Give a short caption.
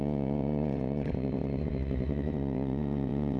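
Motorcycle engine running under way, its pitch climbing as it accelerates and dropping at each gear change several times, heard from close on the bike.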